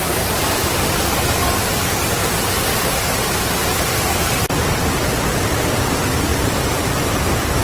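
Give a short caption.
Steady rush of a small waterfall and stream spilling over rocks, an even hiss with no breaks.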